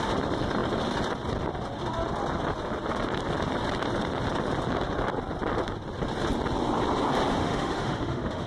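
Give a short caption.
Wind rushing over a phone's microphone held by a rider on a moving wooden roller coaster, mixed with the steady running noise of the coaster train on its wooden track.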